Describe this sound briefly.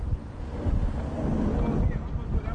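Wind buffeting the microphone of a camera on a moving bicycle, with the rush of road and car traffic beneath it.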